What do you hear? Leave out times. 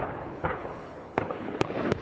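Aerial fireworks display: shells bursting in quick succession with crackling.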